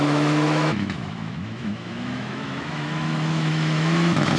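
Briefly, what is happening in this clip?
Mitsubishi Lancer Evolution rally car's turbocharged four-cylinder engine revving hard, its pitch climbing and dropping with each gear change and lift as it drives past. The sound jumps abruptly a few times between passes.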